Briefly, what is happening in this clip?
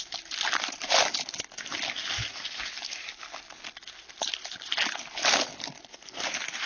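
Foil wrappers of Bowman jumbo baseball-card packs crinkling and tearing as the packs are ripped open and handled.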